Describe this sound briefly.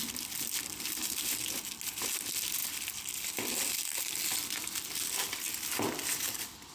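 Plastic bubble wrap crinkling and crackling in irregular bursts as it is handled and pulled away from a wrapped watch.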